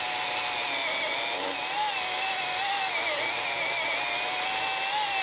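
Milwaukee M18 Fuel top-handle battery chainsaw cutting through a hardwood oak log under heavy pressure. It makes a steady high electric whine that wavers and dips slightly in pitch under load without bogging down, then stops abruptly near the end.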